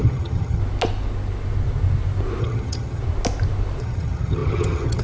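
Close-up kiss sounds made right at the microphone: a few sharp lip smacks a second or two apart, with soft breathy sounds between them.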